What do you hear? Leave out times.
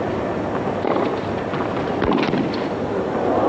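Tennis ball struck back and forth in a long baseline rally.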